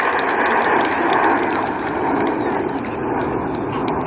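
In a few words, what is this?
jet aircraft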